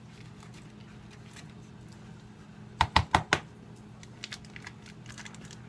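Kitchen handling sounds at a counter: four quick, sharp clicks a little after halfway, then lighter scattered ticks, over a faint steady hum.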